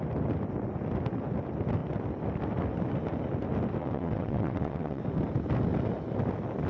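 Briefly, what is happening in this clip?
Wind rushing over a phone microphone on a moving motorcycle, a loud, steady rumble of buffeting air with the bike's travel noise mixed in.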